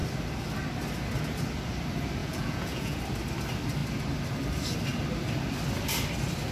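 Shopping trolley wheels rolling over a tiled supermarket floor, a steady rattling rumble, with one sharp click about five and a half seconds in.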